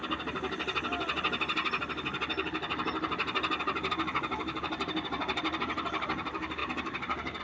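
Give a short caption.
Boat's marine diesel engine running steadily with a rapid, even beat, manoeuvring a cargo ship.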